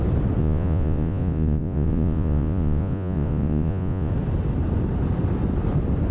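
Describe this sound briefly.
Steady wind rush on the microphone over a Honda CB250F Twister's single-cylinder engine, running at an even cruising speed of about 80 km/h.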